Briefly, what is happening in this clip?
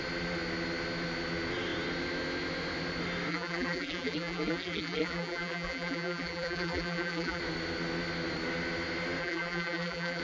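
A drone's motors and propellers whirring steadily in flight, picked up close by its own on-board camera. The whine wavers in pitch a few times as the motors change speed.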